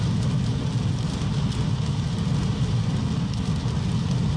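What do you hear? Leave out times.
Inside a car driving on a freeway in very heavy rain: a steady low engine and road rumble, under an even hiss of rain and tyre spray.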